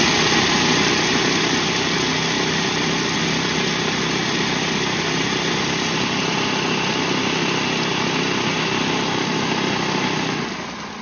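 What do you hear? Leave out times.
Electric food processor switched on with a sudden start, its motor and blade running steadily as they grind puffed rice cereal into fine crumbs.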